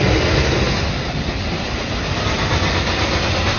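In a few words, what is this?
steam whistle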